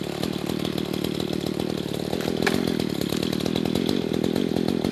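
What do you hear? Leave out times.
Two-stroke gas chainsaw running at full throttle while cutting through a log.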